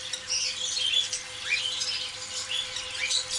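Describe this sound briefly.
A shed full of small cage birds chirping and squawking continuously over a steady hum, with water trickling.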